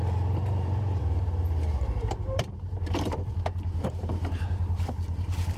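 Polaris Ranger XP1000 side-by-side's 1000 cc twin-cylinder engine idling, heard from inside its enclosed cab as a low hum that turns to a rhythmic throb about two and a half seconds in. Several knocks and clicks come in the second half as the driver's door opens and someone climbs out.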